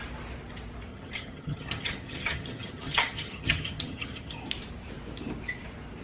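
Hands pressing and rubbing a self-adhesive foam insulation liner onto the underside of a car's trunk lid, making irregular crinkles, rustles and small taps, the sharpest a little past the middle. A faint steady hum runs underneath.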